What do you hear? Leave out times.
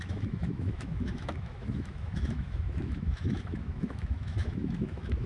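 Wind buffeting a phone microphone, a steady low rumble, with faint footsteps on wooden pier planks.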